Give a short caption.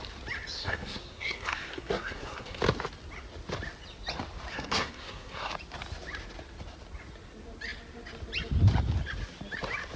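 Footsteps on dry ground littered with twigs and dry grass, with many small clicks and rustles of handling.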